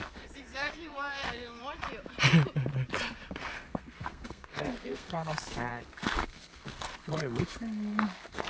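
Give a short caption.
Short snatches of a person's voice, with footsteps on a dirt trail.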